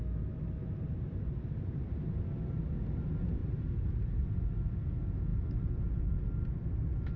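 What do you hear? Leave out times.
Cabin noise of an Embraer E-190 jet taxiing on the ground: a steady low rumble from its twin turbofan engines and rolling gear, with faint engine tones slowly rising and falling.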